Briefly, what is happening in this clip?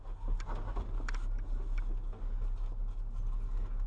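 Heavy diesel engine idling steadily, with scattered clicks and knocks from climbing into a backhoe cab.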